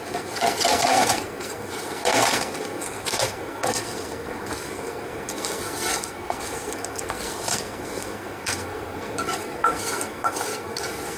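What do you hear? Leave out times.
A metal spoon clinking and scraping against a metal pan as masala-coated fried potato pieces are scooped out and served.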